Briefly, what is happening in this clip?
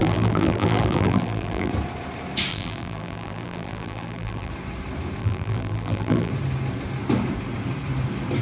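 Split-body Lodal garbage truck working its collection route: the diesel engine runs steadily under a held hydraulic whine, with several loud clanks and bangs of carts being emptied.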